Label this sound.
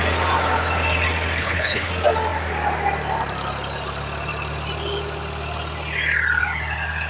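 tractor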